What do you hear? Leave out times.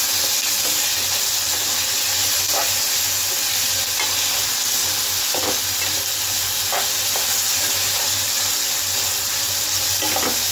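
Chopped vegetables sizzling loudly in hot oil while a spatula stirs and scrapes the pan, with occasional clicks.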